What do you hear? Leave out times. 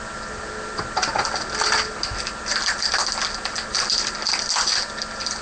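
A trading card pack wrapper being torn open and crinkled by hand.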